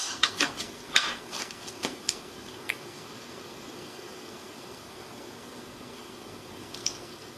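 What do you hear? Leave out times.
Sharp metallic clicks and clinks of steel pliers squeezing a steel roll pin into a nose cone and knocking on a steel workbench.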